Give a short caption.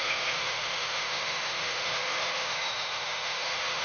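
Handheld angle grinder running steadily with a high, even whine, its abrasive disc grinding across the flat of a steel knife blade to resurface it. The grinding noise stays steady, with brief small dips as the disc is moved over the blade.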